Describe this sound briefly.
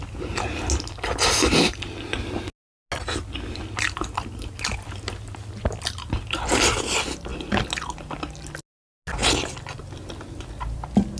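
Close-up eating sounds of a person chewing beef-foot tendon and rice with sambal: wet smacking, sticky clicks and chewing, with fingers squishing rice.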